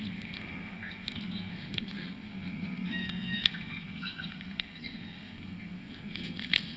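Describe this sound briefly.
Bald eagle feeding on a bird carcass in its stick nest: scattered clicks and rustles of beak and nest material over steady low background noise. Short high bird calls come and go in the background.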